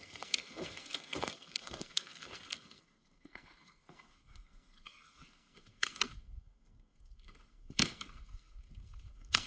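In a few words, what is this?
branches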